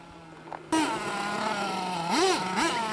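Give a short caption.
Small nitro engine of a radio-controlled monster truck revving up and down in quick bursts over a steady idle.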